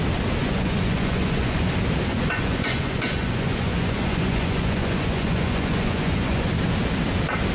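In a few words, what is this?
tool strikes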